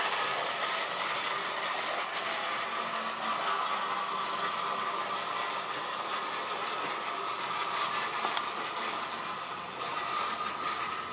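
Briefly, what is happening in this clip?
Model railway locomotives running on the layout, their small electric motors whirring steadily as the trains and wagons roll over the track, with occasional clicks.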